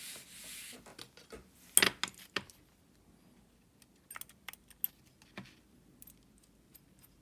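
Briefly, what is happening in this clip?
Small metal baitcasting-reel parts clicking and clinking as they are handled and set down on an aluminium tray.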